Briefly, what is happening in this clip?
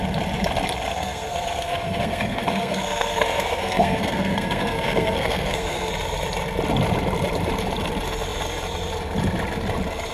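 Underwater water noise.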